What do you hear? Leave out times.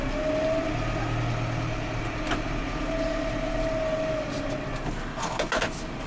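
Tractor engine heard from inside the cab, its revs rising and falling as the tractor manoeuvres.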